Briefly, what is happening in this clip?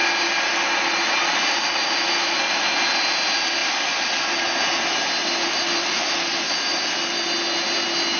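KLM Airbus A330-200's twin jet engines running at low taxi power, a steady whine and rush.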